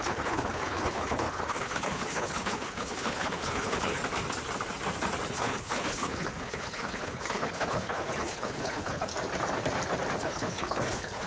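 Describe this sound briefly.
Steady patter of rain falling on surfaces, an even hiss dotted with many small drop ticks.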